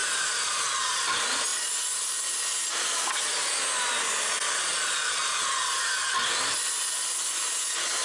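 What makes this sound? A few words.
circular saw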